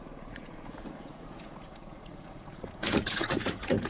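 Steady wash of sea water around a small outrigger fishing boat, then a quick run of knocks and clicks about three seconds in as the fish is unhooked and the line handled.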